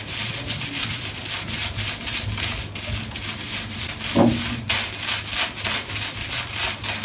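Fingertips scrubbing shampoo lather into a wet scalp and Marley twists: soft rubbing in quick, repeated strokes. A short pitched sound about halfway through.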